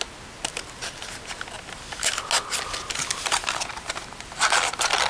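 A small cardboard puzzle box being handled and opened, its tape cut: scattered light taps, scrapes and crinkles, with a few sharp clicks, the loudest just before the end.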